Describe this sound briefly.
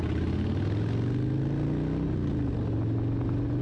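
Harley-Davidson Breakout's V-twin engine heard from on board while riding.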